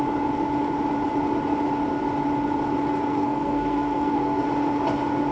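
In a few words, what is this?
hum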